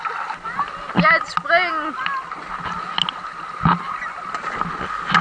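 Swimming-pool sounds picked up by a waterproof action camera: scattered knocks and splashes of water against the camera, with short shouted voices about a second in and a faint steady high tone underneath.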